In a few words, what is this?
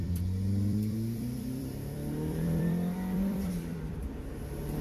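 car engine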